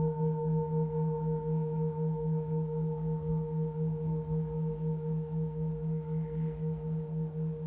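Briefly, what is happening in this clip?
A singing bowl ringing with a slow, pulsing waver.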